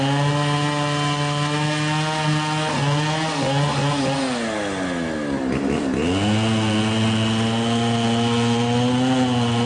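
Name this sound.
engine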